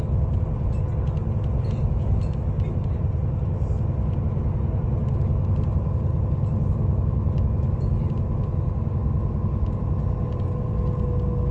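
Steady low rumble of a vehicle driving along the road, with a faint steady hum over it and no sudden events.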